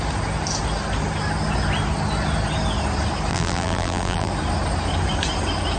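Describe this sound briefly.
Forest ambience: a steady high insect drone over a low rumble.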